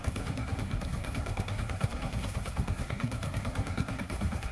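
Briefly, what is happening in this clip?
Small outrigger fishing boat's engine running steadily at low revs, a fast even chugging with no change in speed.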